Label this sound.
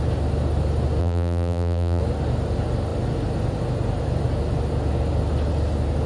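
drilling rig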